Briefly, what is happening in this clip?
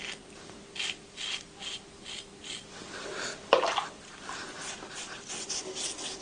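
King C Gillette double-edge safety razor scraping through beard stubble in short, faint strokes during a with-the-grain pass.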